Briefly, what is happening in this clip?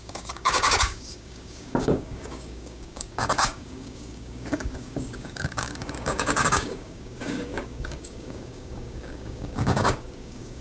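Laser-cut plywood model parts being handled and fitted together.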